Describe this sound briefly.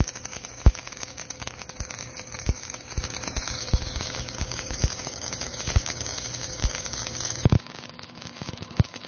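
MIG welding arc crackling and spitting as the wire feeds into a wide 10 mm gap in steel plate. It starts with two short bursts.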